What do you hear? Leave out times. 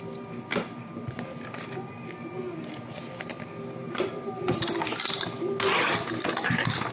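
Foil trading-card pack wrapper crinkling and tearing as it is ripped open by hand. It comes in two stretches of rustling with sharp crackles, after a few light handling clicks.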